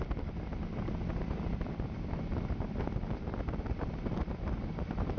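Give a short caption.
Rover 3.9-litre V8 with twin turbochargers running steadily as the buggy drives along a gravel track, with wind buffeting the microphone.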